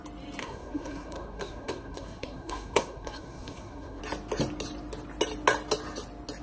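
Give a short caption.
Metal fork clinking and scraping against a stainless-steel bowl while mashing and stirring soft boiled squash, in irregular taps, over a steady low hum.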